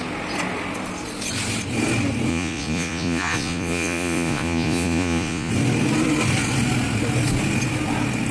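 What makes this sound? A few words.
vehicle engine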